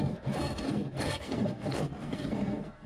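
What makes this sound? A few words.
woodworking hand tool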